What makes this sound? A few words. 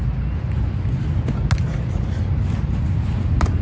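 volleyball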